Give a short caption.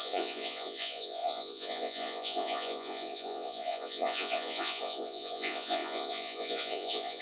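Thin stream of water running from a wall tap and splashing steadily into a ceramic pot.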